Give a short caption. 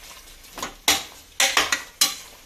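Metal ladle stirring a thick chicken masala in an aluminium pressure cooker, scraping and clinking against the pot.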